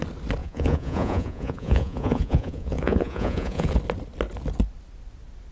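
Fingers crushing hardened blocks of dyed Comet scouring powder: a dense crumbling crunch with several sharp snaps as chunks break. It stops near the end.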